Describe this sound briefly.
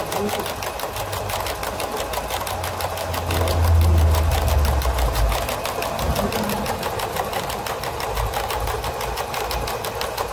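Hasler Bern RT9 and RT12 railway speedometers running, their mechanisms making a rapid, even mechanical ticking, over the steady whine of the universal motor that drives their tachogenerator.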